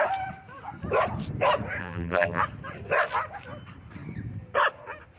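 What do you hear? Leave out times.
Dog barking repeatedly, about eight sharp barks at uneven intervals, some with a whining pitch.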